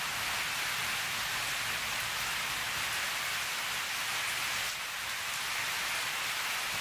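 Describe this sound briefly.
Steady rain falling during a subtropical storm.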